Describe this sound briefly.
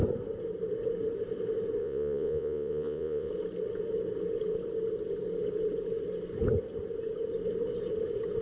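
Swimming pool heard from underwater: a steady hum, with a few dull knocks from the players struggling in the water.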